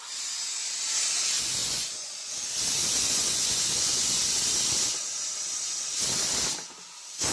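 Donkin marine steam steering engine under steam, giving a loud hiss of steam that stops and starts again about three times. The engine runs only while its hand-turned control wheel holds the valve off centre, and stops as the follow-up screw brings the valve back to centre and cuts off the steam.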